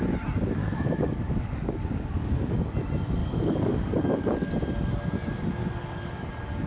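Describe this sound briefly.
Outdoor city street ambience.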